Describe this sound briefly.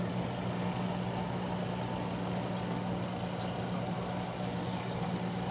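Steady electric hum of an aquarium pump motor running.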